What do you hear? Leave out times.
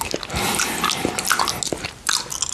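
Close-miked wet mouth sounds of a man licking and eating mango quark dessert from a glass: a dense run of lip smacks, tongue clicks and chewing.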